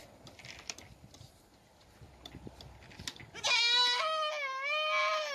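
A goat bleating: one long, wavering bleat of about two seconds, starting a little past halfway, over faint rustling and clicks.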